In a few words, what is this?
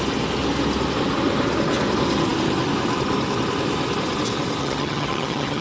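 truck engine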